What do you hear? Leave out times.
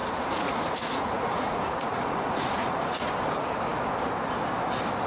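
Crickets chirping: a high, steady, repeating chirp, with a few faint knocks or clicks here and there.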